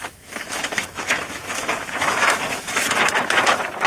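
Large paper chart sheet being lifted and flipped over, rustling and crackling, growing louder through the second half.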